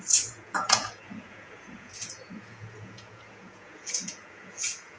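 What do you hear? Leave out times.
Okra pods being sliced into rounds on a boti, a curved blade fixed upright on a floor stand.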